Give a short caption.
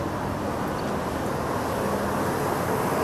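City street traffic noise.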